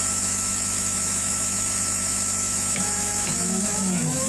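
Steady hum and hiss of the laser's air-assist pump. About three seconds in, the CNC 3018's stepper motors start driving the laser head, whining in pitches that glide up and down as it traces the cut.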